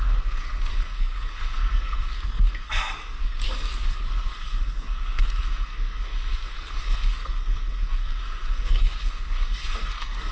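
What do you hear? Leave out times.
Paddling a stand-up paddleboard on calm sea: water lapping with occasional short paddle splashes, over a steady low wind rumble on the microphone.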